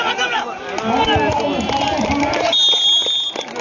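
Many voices shouting during a kabaddi tackle, then a single steady, high referee's whistle blast a little under a second long, about three seconds in, marking the end of the raid.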